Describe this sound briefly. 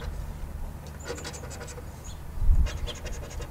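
A scratch-off lottery ticket being scratched: quick, irregular scraping strokes with short pauses between them, and a few soft knocks.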